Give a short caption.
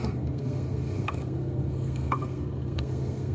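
Engine droning steadily with a low hum, with scattered faint clicks over it.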